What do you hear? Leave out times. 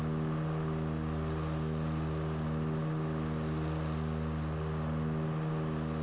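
The twin Rotax 912 four-cylinder engines of a Tecnam P2006T at takeoff power, heard from inside the cockpit as the plane lifts off and climbs. Their steady drone has a slow, regular pulsing.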